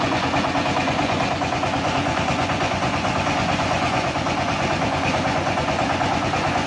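Single-cylinder diesel engine of a two-wheel power tiller running steadily with a rapid, even beat, driving a rice-hulling mill while paddy is fed through it.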